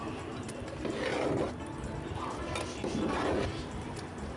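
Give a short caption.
A long flat metal ladle stirring a thick mass of cooked rice in a large aluminium pot, scraping through it, with several sharp knocks of metal against the pot.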